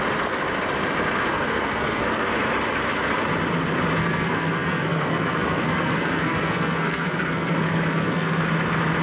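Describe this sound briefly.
Heavy diesel semi-truck engine idling steadily.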